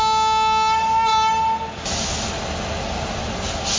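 Train horn holding one long steady note that cuts off about two seconds in, followed by a low, even rumble of rail noise.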